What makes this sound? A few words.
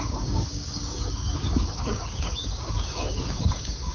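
cow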